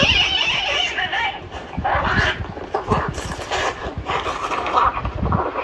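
Played-back recording of animal cries: a long raspy cry, then several shorter raspy calls.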